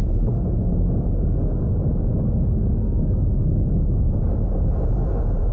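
Deep, steady rumbling from a film soundtrack as a huge tanker ship runs aground on a beach, stopping suddenly at the end.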